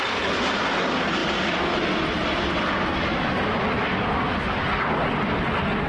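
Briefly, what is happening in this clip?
Airbus A330-200 twin jet engines at takeoff thrust as the airliner rolls, lifts off and climbs away.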